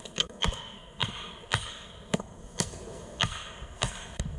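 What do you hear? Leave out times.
Hatchet striking wood: two single knocks.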